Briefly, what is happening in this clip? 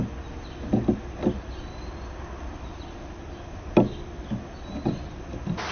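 Northern cardinal pecking at seed on the feeder tray, heard close up from inside the feeder: about a dozen short, dull knocks at irregular intervals.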